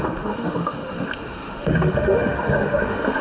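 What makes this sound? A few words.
water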